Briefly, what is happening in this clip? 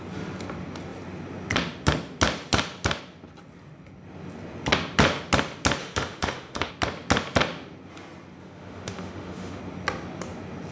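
Kitchen knife chopping into raw beef on a plastic cutting board: two quick runs of sharp knocks as the blade hits the board.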